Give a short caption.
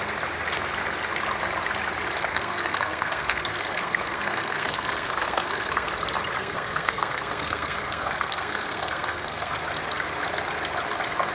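Water trickling and splashing steadily in a homemade tabletop water fountain, a vortex swirling in a plastic kitchen container, with many small drips.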